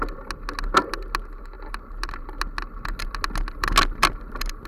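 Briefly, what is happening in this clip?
Bicycle riding over a rough forest dirt trail, with a low rumble and the frame and mounted camera rattling and clicking as it jolts over bumps, heavier knocks on a few larger bumps.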